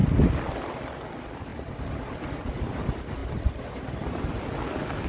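Strong gusting storm wind, with a nylon flysheet tarp flapping and wind buffeting the microphone in a steady rushing noise. A loud blast of wind hits the microphone right at the end.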